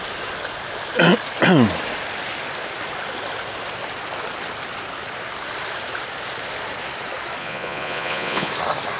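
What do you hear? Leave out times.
A faint steady wash of calm sea water, with scattered sharp clicks and knocks.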